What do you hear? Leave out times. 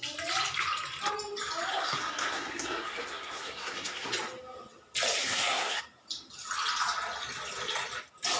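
Water running from a water purifier's tap into a small steel cup, in several runs with short breaks between them.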